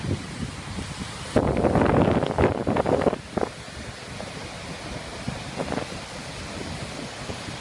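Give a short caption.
Gusty wind buffeting a phone's microphone over surf breaking on a beach.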